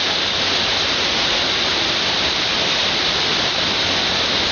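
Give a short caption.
Steady rush of the storm-swollen river Maas running high and fast, a constant even water noise.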